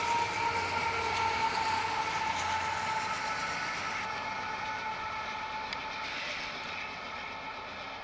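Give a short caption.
Loaded coal hopper cars of a freight train rolling past on steel rails.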